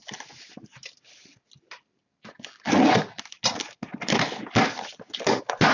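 Cardboard shipping case being handled and opened: from about two and a half seconds in, scraping, rustling and tearing of the cardboard flaps and tape, with two sharp knocks as the box is set down or struck.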